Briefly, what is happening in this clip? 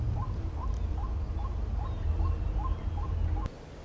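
White-breasted waterhen (ruak-ruak) calling.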